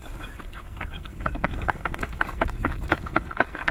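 A person making rapid, sputtering vocal noises: a string of short, irregular bursts.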